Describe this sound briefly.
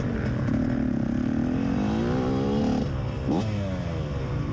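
TM 125 MX two-stroke motocross engine revving hard under load, its pitch climbing and falling again and again as the throttle is worked and gears change.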